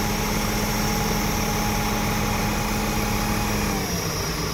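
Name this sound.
truck engine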